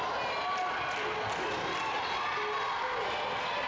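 Basketball bouncing on a hardwood gym floor during a game, a series of short knocks, under talk from players and spectators in a large gym hall.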